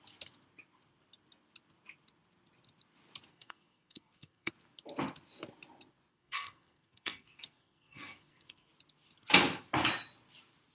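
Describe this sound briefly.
Computer keyboard typing: irregular key clicks in quick runs and pauses.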